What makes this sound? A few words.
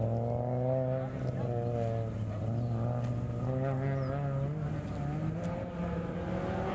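car engine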